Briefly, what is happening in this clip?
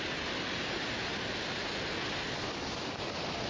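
Victoria Falls on the Zambezi thundering: a loud, steady rush of falling water, with wind buffeting the microphone in the spray. Its tone shifts slightly a few times.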